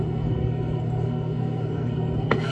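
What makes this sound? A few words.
knife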